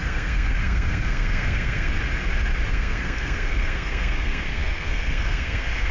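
Steady hiss of ocean surf washing on the beach, with a low rumble of wind on the microphone.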